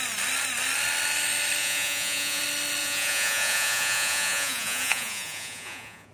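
Cordless drill motor run up and down a few times, then held at a steady speed. On release it winds down slowly rather than stopping short, which fits the seller's remark that the drill has lost its brake. It starts up again at the very end.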